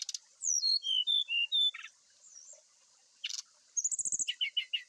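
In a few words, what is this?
flycatcher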